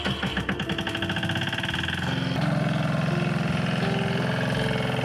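Single-cylinder engine of a two-wheel walking tractor towing a loaded trailer, running at first and then pulling harder and louder about two and a half seconds in as the tractor moves off up the track.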